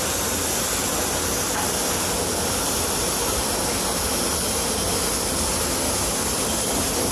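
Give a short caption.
Compressed-air gravity-feed spray gun spraying paint: a steady hiss of air and atomised paint.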